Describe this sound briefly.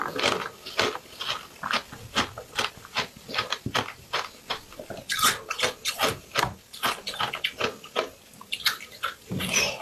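Close-miked mouth sounds of eating juice-filled jelly balls: wet biting, squishing and slurping, with rapid smacking clicks and a few longer slurps.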